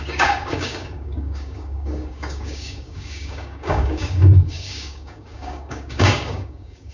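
Refrigerator door being opened and shut: a few knocks and thuds, the heaviest thud about four and a half seconds in and a sharp knock a little after six seconds. A low hum runs under the first half.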